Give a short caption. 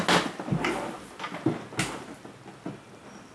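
Hard plastic knocks and clacks from handling a cordless stick vacuum.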